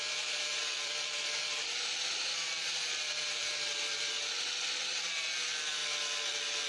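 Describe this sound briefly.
Electric angle grinder running with an abrasive disc, sanding rust off a solid steel bar.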